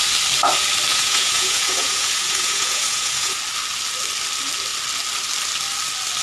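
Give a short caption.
Cubed potato and brinjal sizzling in oil in a non-stick kadai while a wooden spatula stirs and turns them, with scattered scrapes and knocks of the spatula against the pan. The vegetables are being sautéed with turmeric and salt.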